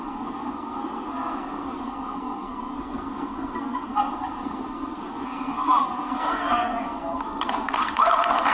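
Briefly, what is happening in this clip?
Steady gym-hall hum with voices.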